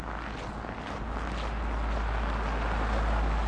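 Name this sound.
footsteps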